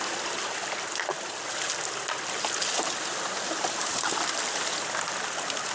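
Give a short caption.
Steady rush of shallow creek water.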